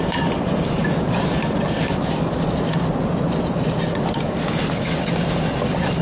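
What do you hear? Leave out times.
Metal camping mug being handled and wiped out, giving light scrapes and scattered sharp clinks, a few louder ones, over a steady low hum.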